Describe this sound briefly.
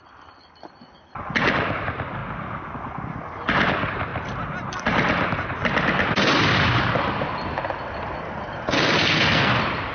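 Gunfire in a firefight. Scattered single shots come first.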